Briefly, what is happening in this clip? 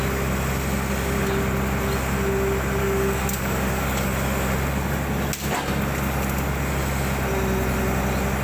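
An excavator's diesel engine running steadily under load, heard from the cab as the arm digs silt out of a drain. A higher whine comes and goes as the arm moves, with occasional faint knocks.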